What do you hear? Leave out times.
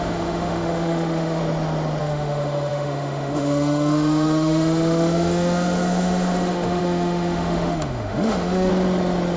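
Honda CB650R's inline-four engine running under way, its pitch rising and falling several times with the throttle.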